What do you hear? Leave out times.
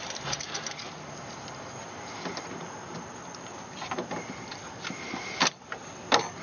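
Locking needle-nose pliers clicking and clinking against spring hose clamps on heater hoses: a scattering of sharp metallic clicks.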